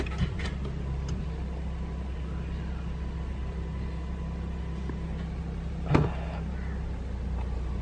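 A few light clicks of the ignition key being turned, over a steady low hum, with the car's engine not yet cranked.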